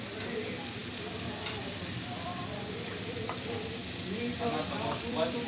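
Mixed vegetables sizzling in an oiled frying pan as a wooden spoon stirs and scrapes through them, with a few light clicks of the spoon against the pan.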